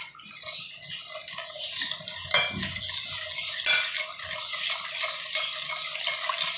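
A metal spoon stirs tamarind water and spices in a bowl, scraping and tapping against the bowl over and over. Two sharper clinks come about two and a half and three and a half seconds in, the second the louder.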